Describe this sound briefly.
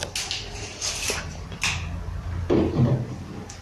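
Handling noises from a heavy truck tyre being stood up and tipped over on a carpeted floor.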